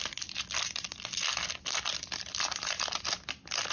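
Foil trading-card booster-pack wrapper crinkling and rustling in irregular bursts as it is handled and torn open. The louder crackles come about a second in and near the end.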